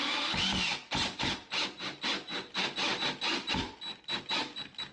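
Cordless drill driving a screw through a steel light-fixture mounting plate into the electrical box. It runs continuously for about a second, then in short pulses about four a second until near the end.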